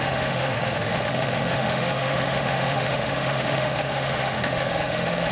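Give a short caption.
Nissan 8 hp two-stroke outboard motor, running with its cowling off.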